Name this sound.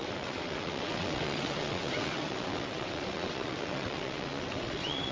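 ocean waves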